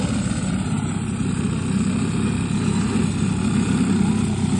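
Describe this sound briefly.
Petrol-engined cylinder lawnmower running steadily as it is walked across grass, mowing.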